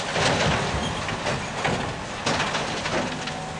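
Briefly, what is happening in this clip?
Diesel engine of a loaded Mercedes-Benz dump truck running steadily as it drives.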